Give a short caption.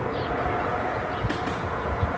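Small birds chirping over and over, short high chirps scattered throughout, over a steady low background rumble.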